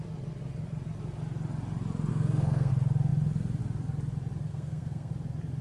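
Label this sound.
vehicle engine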